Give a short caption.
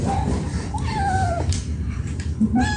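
Kitten meowing.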